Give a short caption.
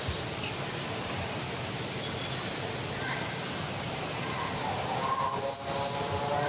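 Insects trilling steadily at one high pitch.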